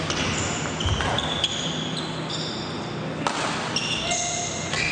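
Badminton doubles rally in a gymnasium: a few sharp racket hits on the shuttlecock, about two seconds apart, among many short high squeaks of court shoes on the gym floor, with the hall's echo.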